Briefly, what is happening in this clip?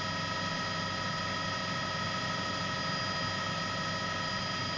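Steady engine and rotor noise of a helicopter, with a constant high whine over a low rumble.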